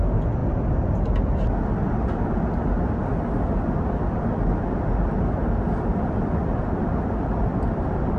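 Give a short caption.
Steady in-flight cabin noise of an Airbus A350-1000 airliner at cruise.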